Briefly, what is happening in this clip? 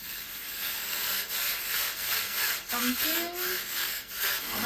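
A fabric window blind being raised on its pull cord.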